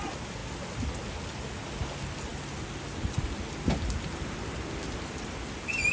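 Heavy rain pouring steadily onto a paved street and parked cars. Near the end comes one brief high call that holds its pitch and then drops sharply.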